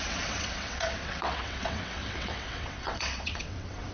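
Hot frying pan sizzling as chili seasoning sauce is poured over the tofu, the hiss easing off through the first second. Then a spoon scraping the sauce out of a glass bowl, with several sharp clicks of the spoon against the bowl.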